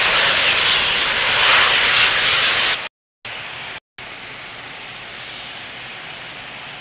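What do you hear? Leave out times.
Atlas V rocket's RD-180 first-stage engine firing through lift-off and climb, a loud, dense rushing noise.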